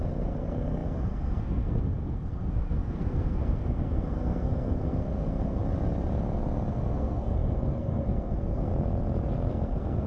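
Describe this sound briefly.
KTM Duke 390's single-cylinder engine pulling hard under acceleration at highway speed.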